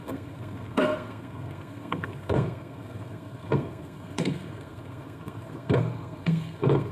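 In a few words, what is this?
wooden spoon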